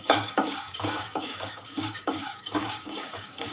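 A wooden spatula stirring dry split roasted gram dal (putnala pappu) in a nonstick kadai with no oil, scraping across the pan and knocking against it several times at uneven intervals while the dal rattles around the pan.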